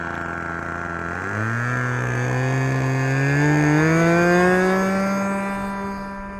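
Radio-controlled trainer model airplane's small combustion engine running, its pitch climbing steadily as the throttle is opened for the takeoff run, then holding at high revs. It is loudest about four and a half seconds in and fades as the plane moves away.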